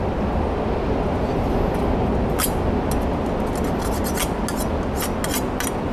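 A scatter of about ten sharp, high clicks or snips, bunched about two and a half to five and a half seconds in, over a steady outdoor rush of wind and surf.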